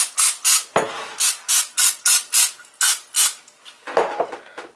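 Aerosol can of cooking oil spray hissing in a quick series of short bursts, about three a second, stopping about three and a half seconds in. A knock sounds about a second in and another near the end.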